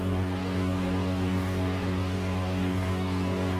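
Steady low hum of a running machine, one unchanging drone made of several even tones.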